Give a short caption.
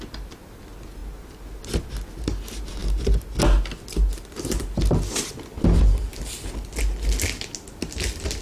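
A cardboard figure box being handled and opened on a table: irregular knocks, taps and low thumps, with short stretches of scraping and crinkling as the tape on it is worked at.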